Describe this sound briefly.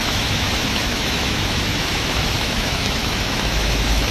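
Steady light rain falling on a wet city street.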